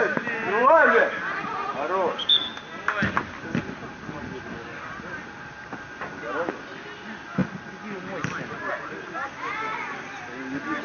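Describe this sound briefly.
Shouting voices during a youth football match.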